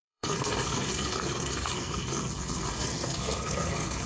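A stream of water pouring steadily into a pressure-cooker pot of tomato sauce, starting after a brief dropout at the very beginning.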